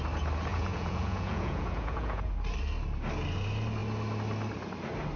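Diesel engine of a large Volvo tracked excavator running with a steady low drone.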